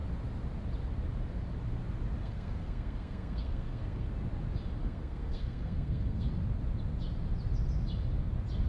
敦安公園, Da’an Dist., Taipei City - in the Park
Thunder, Upcoming rain